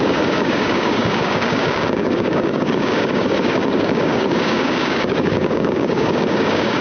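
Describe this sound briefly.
Aerial fireworks display: shells bursting in quick succession under a dense, continuous crackle from the glittering stars.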